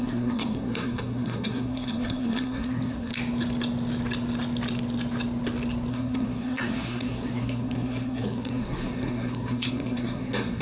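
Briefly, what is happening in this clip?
Close-miked chewing of a smoked burger.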